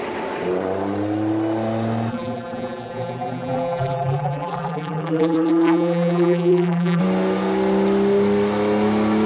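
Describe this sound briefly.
BMW M2's N55 turbocharged inline-six, fitted with a stage 3 big-turbo kit, on a full-throttle dyno run.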